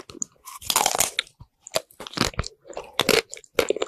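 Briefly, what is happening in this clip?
Close-miked crunching and chewing of coated ice cream bars: the hard chocolate shell cracks between the teeth in dense runs of sharp crackles, broken by a few short pauses.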